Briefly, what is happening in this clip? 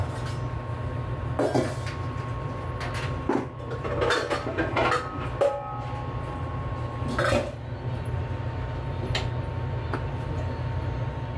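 Kitchenware being handled.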